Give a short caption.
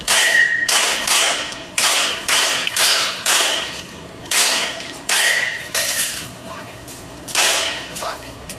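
Rapid semi-automatic pistol fire in two strings.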